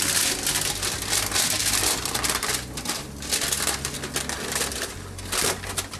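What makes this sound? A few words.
aluminium foil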